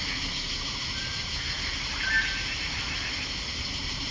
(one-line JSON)
{"title": "投64號縣道, 五城村Yuchi Township - Bird sounds and Cicadas cry", "date": "2016-04-26 07:36:00", "description": "Bird sounds, Cicadas cry, In the woods\nZoom H2n MS+XY", "latitude": "23.93", "longitude": "120.89", "altitude": "775", "timezone": "Asia/Taipei"}